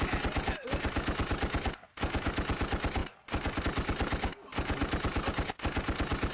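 Loud, rapid rattle of bangs, about eight a second, like machine-gun fire. It comes in bursts about a second long, broken by brief pauses.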